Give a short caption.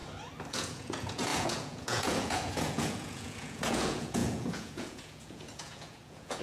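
Kick scooter being ridden and handled.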